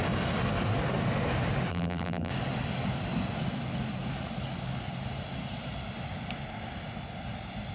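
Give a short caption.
Peterbilt hi-rail truck's diesel engine running as it tows a gondola car along the track, with steel wheels rumbling on the rails.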